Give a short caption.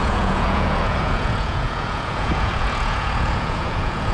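Steady wind and road rush on the microphone of a camera riding along on a bicycle over a wet road.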